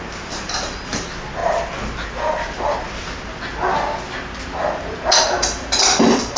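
Chow Chow dog barking in play: faint short sounds at first, then several loud, sharp barks in the last two seconds.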